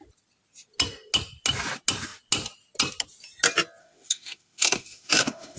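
A series of about a dozen sharp metallic clicks and clinks, irregularly spaced, a few of them ringing briefly, as metal tools and parts are handled during engine work.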